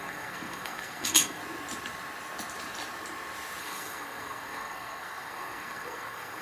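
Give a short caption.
Motorised display turntable running with a faint, steady hum.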